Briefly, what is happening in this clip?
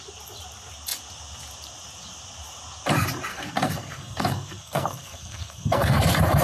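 Sanglas 500 single-cylinder motorcycle engine being kick-started.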